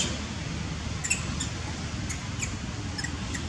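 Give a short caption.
Long-tailed macaques giving scattered short, high squeaks and chirps.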